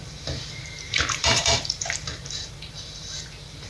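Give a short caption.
A wooden spoon scooping cooked cabbage and knocking against a stainless steel pot and a plate.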